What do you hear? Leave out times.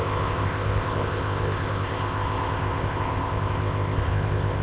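Diesel engine of a small on-track railroad maintenance-of-way machine idling.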